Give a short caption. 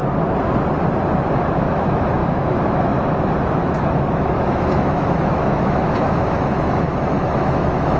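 Steady cabin noise of a Boeing 777 in cruise flight, heard inside the cabin: the even rush of jet engines and airflow past the fuselage, unchanging throughout.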